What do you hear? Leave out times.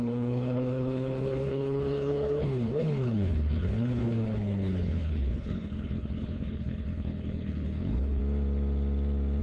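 Sport motorcycle engine heard from on the bike while riding.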